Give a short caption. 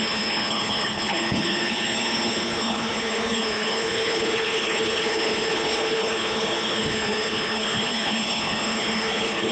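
RC tricopter's three electric motors and propellers buzzing steadily in flight, the pitch wavering slightly as the throttle changes.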